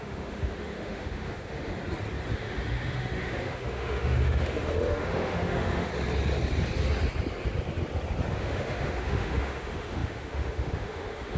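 Street traffic: a steady low rumble of motor vehicles, with one vehicle passing and growing louder about halfway through before fading.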